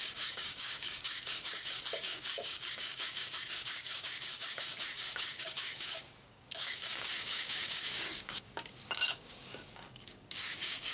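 Hand wire brush with steel bristles scrubbing rust off brake caliper parts in quick back-and-forth strokes, stopping briefly a few times before starting again.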